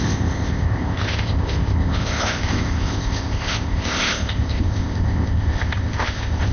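Dry leaves rustling as they are tipped and shaken from a plastic tray into a plastic bucket, a few soft rustles about a second apart over a steady low hum.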